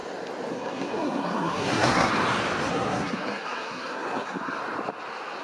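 Rushing outdoor noise that swells to a peak about two seconds in, then eases back to a steady hiss.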